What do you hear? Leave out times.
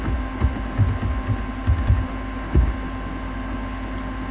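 Steady electrical hum with several constant tones.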